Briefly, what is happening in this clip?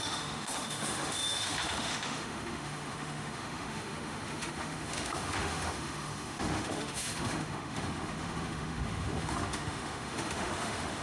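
Natural-gas automated side-loader garbage truck working a curbside pickup. The engine runs steadily while the hydraulic arm grabs, lifts and tips a wheeled trash cart.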